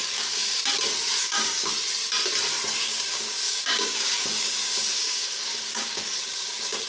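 Beef pieces sizzling as they fry with tomato paste in a metal pressure-cooker pot, stirred with a metal spoon that scrapes and knocks against the pot about once a second.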